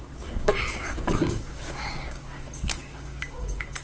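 A pet dog making a short vocal sound about a second in, with a few light clicks as a felt-tip marker is handled.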